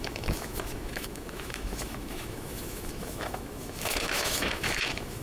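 Loose paper sheets handled and leafed through, with scattered light taps and rustles and a louder burst of paper crinkling about four seconds in.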